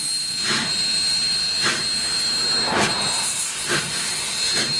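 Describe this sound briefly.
Steady hiss of steam from Union Pacific 4-8-4 steam locomotive No. 844 running at speed, with a thin high whine over it and frequent short clicks.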